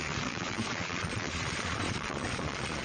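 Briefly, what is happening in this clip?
Steady wind buffeting the microphone aboard a ferry under way, over the rush of water past the hull.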